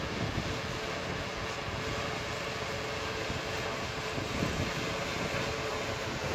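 Large-scale radio-controlled Cessna model's engine and propeller running at a steady pitch as the model taxis on grass.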